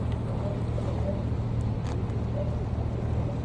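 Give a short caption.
Steady low drone of a boat's diesel engine running across the harbour, under a haze of wind and lapping water.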